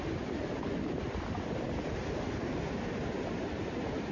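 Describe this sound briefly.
Steady wash of surf breaking on a sandy beach, mixed with wind rumbling on the microphone.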